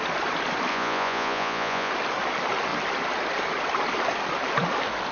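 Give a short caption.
Shallow mountain stream rushing over rocks.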